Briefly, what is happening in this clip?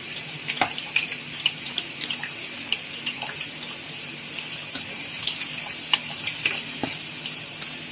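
Egg-dipped bread frying in hot oil in a pan: a steady crackle of small pops and sizzling.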